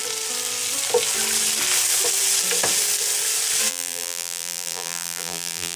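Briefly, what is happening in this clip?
Diced vegetables sizzling in hot oil in a nonstick frying pan, just after still-frosted frozen peas and carrot are added, with a spatula stirring and knocking against the pan a handful of times.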